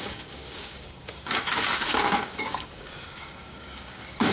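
Tools and small items clinking and rattling in a metal tool-chest drawer as hands rummage through it, in a few separate spells, with one sharp, loud clank near the end.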